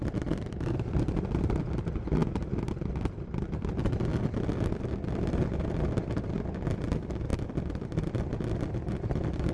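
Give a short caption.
Fireworks display.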